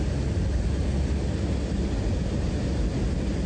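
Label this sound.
vehicle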